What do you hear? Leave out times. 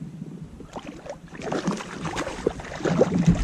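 Hooked smallmouth bass splashing and thrashing at the surface beside a kayak.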